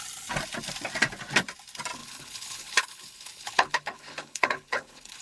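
Maultaschen sizzling in a frying pan while a fork scrapes and turns them against the pan. Later come dishes clattering and a cupboard door knocking shut.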